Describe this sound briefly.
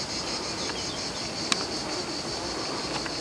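Insects chirping in a steady, high-pitched, rapidly pulsing chorus, with a few sharp clicks.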